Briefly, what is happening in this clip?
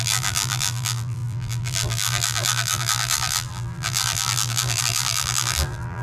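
A lime's peel being zested on a flat stainless-steel grater: runs of quick rasping strokes with short pauses between, over a steady low hum.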